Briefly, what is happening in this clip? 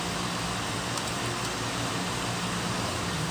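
Outdoor condensing unit of a 5-ton ducted air conditioner running steadily: an even fan rush over a low, constant hum. It is running while refrigerant is charged through the low-pressure side, the pressure approaching 50.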